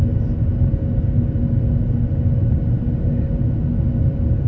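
Cabin noise inside a Boeing 737-800 during the climb-out after takeoff, heard from a seat over the wing: a steady low rumble from the CFM56-7B turbofan engines and the airflow, with a steady hum running through it.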